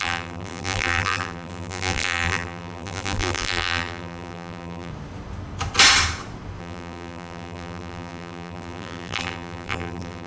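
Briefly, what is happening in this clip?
Kitchen knife chopping an onion on a cutting board.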